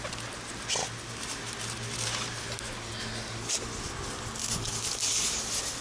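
A dog sniffing and rustling through grass, with two sharp clicks: the louder about half a second in, another about three and a half seconds in. A low steady hum runs underneath.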